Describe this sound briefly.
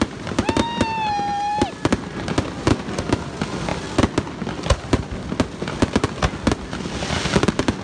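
Fireworks display: a rapid, irregular run of bangs from bursting aerial shells.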